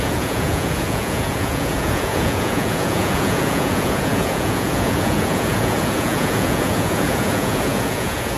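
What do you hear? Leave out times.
Heavy tropical downpour pouring steadily.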